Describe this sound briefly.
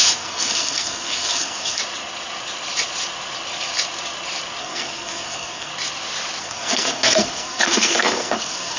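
Small metal putty knife scraping and spreading cement patch over a concrete statue's leg in short, irregular strokes.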